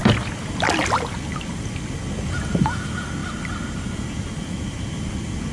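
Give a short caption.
A steady low rumble like a distant engine.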